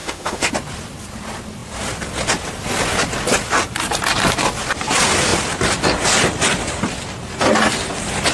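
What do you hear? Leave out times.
Hand work on a wooden frame: scattered taps and handling noise.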